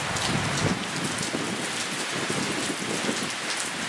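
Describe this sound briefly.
Steady rain falling on grass and a wet paved path with puddles, as an even hiss with close single drop hits throughout.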